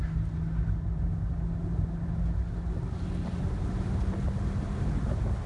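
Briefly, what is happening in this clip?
2010 BMW 3 Series at track speed heard from inside the cabin: a steady engine drone whose pitch shifts a little, over a loud low rumble of road and wind noise.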